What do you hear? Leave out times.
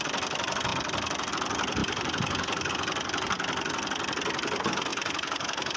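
Fiat 480 tractor's three-cylinder diesel engine running at idle.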